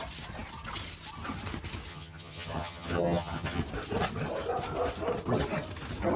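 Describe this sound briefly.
Several dogs barking and yelping over and over, with whining in between, as they jump at a monkey sitting out of reach on top of a wall.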